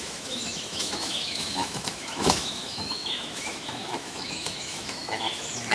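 Proboscis monkeys jumping about on a wooden feeding platform: scattered knocks and thumps on the boards, the loudest about two seconds in and another near the end. Outdoor hiss and faint high chirps run underneath.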